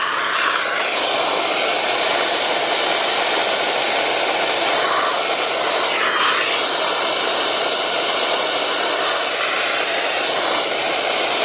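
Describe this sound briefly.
Propane torch burning with a steady loud hiss as its flame heats a copper pipe elbow for soldering.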